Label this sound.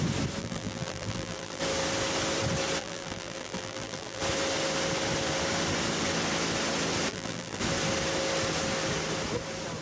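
boat motor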